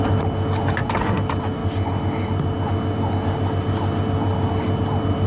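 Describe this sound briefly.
Game-drive vehicle's engine running steadily with a low hum.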